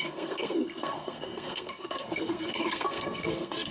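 Long-handled metal skimmer stirring rice through boiling water in a large aluminium deg, with repeated scraping and clinks of metal against the pot, heard as many short clicks over the wet churning.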